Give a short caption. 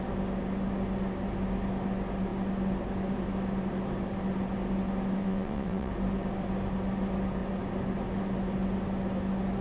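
Reach-in cooler's refrigeration system running: a steady machine hum with one strong low tone, from its fans and compressor.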